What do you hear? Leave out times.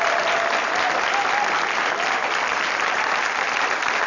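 Audience applauding.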